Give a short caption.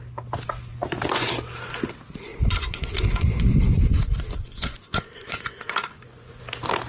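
Irregular metal clicks and clanks as a new furnace blower motor and its mounting bracket are handled and fitted together by hand, with plastic sheeting crinkling.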